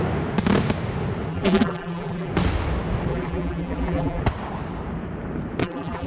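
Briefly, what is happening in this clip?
Daytime aerial fireworks.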